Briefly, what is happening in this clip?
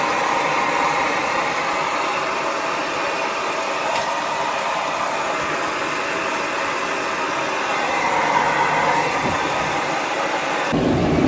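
Pet blow dryer running steadily, its pitch wavering slightly as it blows through a Samoyed's thick wet coat.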